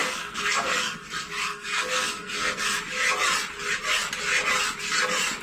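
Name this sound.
spatula scraping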